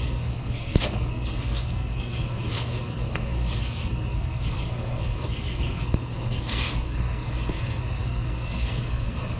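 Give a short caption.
Crickets chirping steadily over a low hum.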